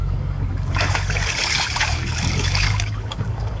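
Water splashing and sloshing for about two seconds, over a steady low rumble.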